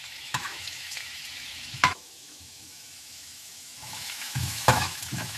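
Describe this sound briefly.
Chopped garlic and vegetables sizzling in hot oil in a frying pan, with a metal spoon clicking and scraping against the pan as they are stirred.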